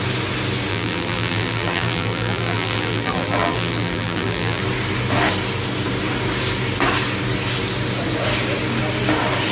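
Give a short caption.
Chicken pieces sizzling in oil in a frying pan while a metal spatula stirs them, scraping and knocking against the pan now and then, with a steady low hum underneath.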